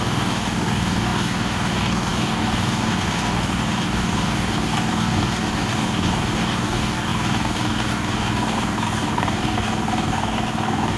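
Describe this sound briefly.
Mobile palm oil screw press running steadily under load as it crushes loose palm fruits, with a constant mechanical hum from its drive.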